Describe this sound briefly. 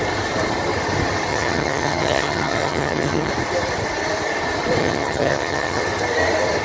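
Restaurant background din: a steady rumble with indistinct chatter from other diners.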